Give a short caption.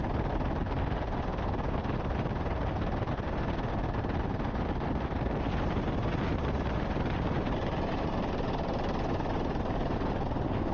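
Helicopter in flight heard from inside the cabin: loud, steady rotor and engine noise with rushing air, and a faint thin high whine held over it throughout.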